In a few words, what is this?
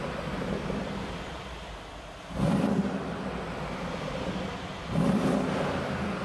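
car engine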